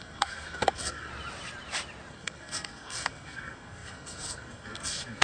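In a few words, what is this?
birds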